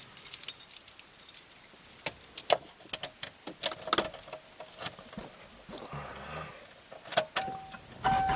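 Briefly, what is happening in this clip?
Car keys jangling and clicking.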